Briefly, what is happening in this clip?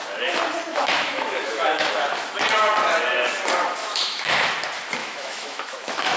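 Volleyballs being spiked and hitting the gym floor.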